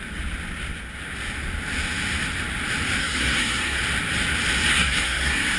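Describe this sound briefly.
Skis sliding and scraping over packed snow, a steady hiss, with wind rumbling on the microphone.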